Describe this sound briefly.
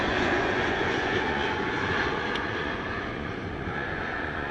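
Twin-engine jet airliners on final approach passing low overhead one after another: a Boeing 767, an Airbus A320-family jet and a Boeing 737, gear down.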